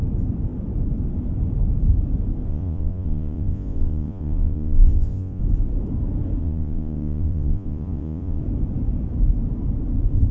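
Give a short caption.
Steady low rumble of a car's engine and tyres on the road, heard from inside the moving car's cabin, with a few faint ticks scattered through.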